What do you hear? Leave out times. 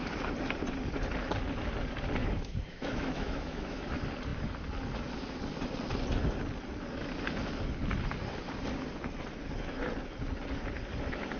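Mountain bike riding down a dirt flow trail: a steady rumble of tyres on dirt and wind, with knocks and rattles from the bike.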